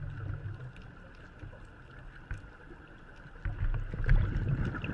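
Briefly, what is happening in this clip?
A scuba diver breathing underwater through a regulator in a slow, regular cycle.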